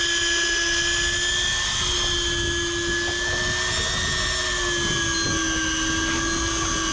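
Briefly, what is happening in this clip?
Electric fishing reel's motor whining steadily as it winds line up from deep water, with a hooked fish on. Its pitch wavers slightly.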